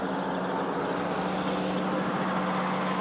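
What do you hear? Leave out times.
Spinning reel on a feeder rod being cranked steadily, its gears whirring with a thin high whine, as a 60 g feeder is wound in after a long cast.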